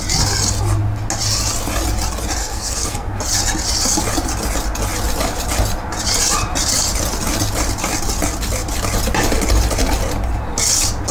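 Wire balloon whisk stirring flour and cocoa powder into brownie batter in a stainless steel bowl: steady, rapid scraping and tapping of the wires against the metal bowl.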